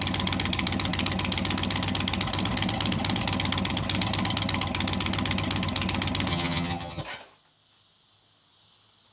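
2022 Indian Chieftain Limited's Thunder Stroke 116 V-twin idling steadily through Rinehart slip-on mufflers with a loud, low rumble, then stopping about seven seconds in.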